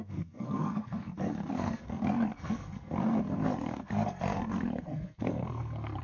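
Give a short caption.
A lion and a tiger roaring and snarling as they fight, in a loud, unbroken run of growls and roars.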